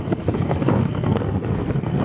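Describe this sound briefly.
Wind buffeting the microphone of a Honda CB Shine motorcycle moving at road speed, with engine and road noise underneath.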